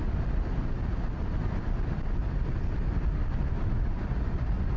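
Steady wind rush on a helmet-mounted microphone as a 2014 Kawasaki Versys 1000 cruises on an open road, its inline-four engine under the wind noise.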